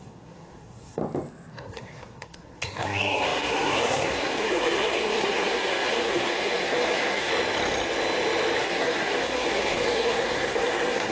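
An electric hand mixer switches on about two and a half seconds in, winds up quickly and runs steadily, its beaters whisking raw eggs in a glass bowl. A light knock comes shortly before it starts.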